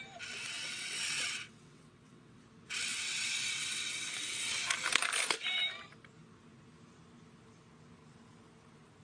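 A battery-driven novelty coin bank set off by a coin placed on its plate: its small motor whirs in two spells, the lid opens to take the coin, and a quick run of clicks comes as the mechanism snaps shut. After that it is quiet.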